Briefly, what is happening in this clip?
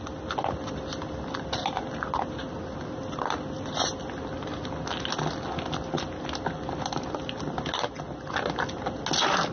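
A dog pushing a clear plastic treat-dispensing ball around a wooden floor, with irregular clicks and knocks from the ball and the dry kibble inside it. Mixed in is the dog crunching the kibble that falls out.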